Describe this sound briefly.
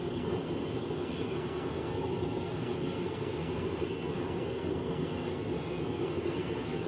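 A steady low background hum.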